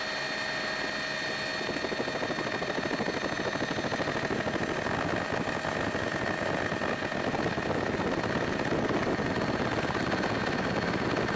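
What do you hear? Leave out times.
Steady engine and cabin noise of the aircraft carrying the camera, with several constant whining tones over a drone.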